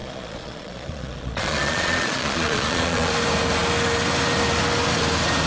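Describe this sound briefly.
Kubota M6040SU tractor's diesel engine running steadily under load as it pulls a rotary tiller through a flooded rice paddy.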